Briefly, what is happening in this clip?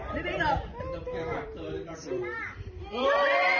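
Several people in a family group talking over one another.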